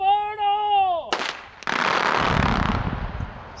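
A steady warning horn sounds, breaks off briefly, then cuts off about a second in. A sharp crack follows, then a loud, deep boom of about a second: underground explosives detonating in rock drilled 25 feet deep.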